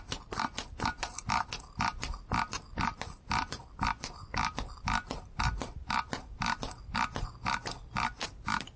Hand pump oil can squirt 02
Recorded on a Zoom H1n recorder. I squeeze the handle on the oil can and it sputtered oil out.
Lubricants, Metal, Grease, Oiler, Spout, Gun